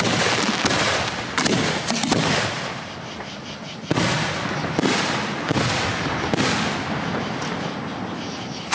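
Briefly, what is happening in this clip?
Aerial fireworks shells bursting overhead in an irregular series of sharp bangs.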